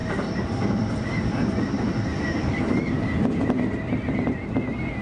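Electric commuter train running on the track, heard from inside the front car behind the driver's cab: a steady rumble of wheels on rail with a thin high whine that wavers in pitch, and scattered light clicks.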